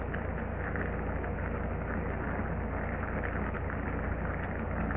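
Coconut-milk sauce simmering in a stainless steel pot over a gas flame: a steady bubbling hiss with faint crackles, while a ladle stirs and spoons the sauce over the greens.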